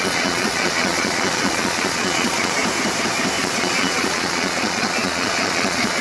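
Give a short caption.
Polystar RH wicketer bag-making machine running with a steady, rapid mechanical clatter and a hiss.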